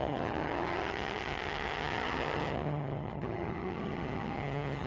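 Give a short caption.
Hennessey Venom GT's twin-turbocharged V8 at full-throttle acceleration.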